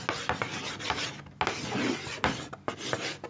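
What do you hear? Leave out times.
Chalk writing on a blackboard: quick, irregular scratches and taps.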